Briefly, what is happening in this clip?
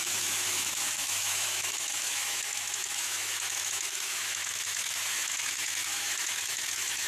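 N-gauge model electric trains running on layout track: a steady hiss of wheels rolling over the rails with a low motor hum underneath.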